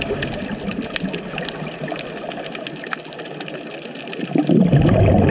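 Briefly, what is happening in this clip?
Underwater sound of scuba regulator exhaust bubbles.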